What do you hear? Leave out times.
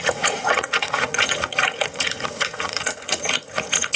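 Close-miked eating sounds: a person chewing raw yellowtail sashimi, a dense run of wet smacking and clicking mouth sounds with no pause.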